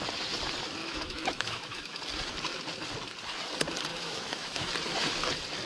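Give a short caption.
Bicycle moving over a rough, wet, grassy track: a steady rustle of tyres and grass, with scattered sharp rattles and clicks from the bike.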